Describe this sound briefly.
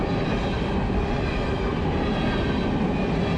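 Freight train cars rolling past at close range: a steady loud rumble of steel wheels on the rails, with repeated clickety-clack as the wheels cross rail joints.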